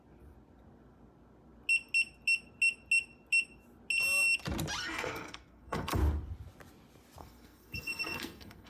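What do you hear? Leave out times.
Secustone fingerprint keypad door lock beeping.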